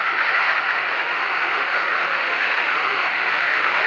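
Airbus A330 airliner on final approach, its jet engines heard as a steady, loud rushing hiss.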